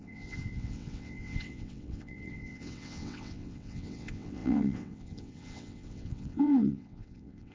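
A woman eating, with soft chewing noise early on, then two long falling "mmm" hums of enjoyment about five and seven seconds in.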